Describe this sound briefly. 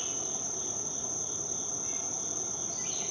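Insects trilling in a steady high chorus.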